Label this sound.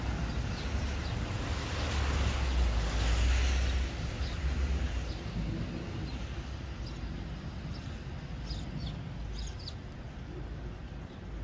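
house sparrow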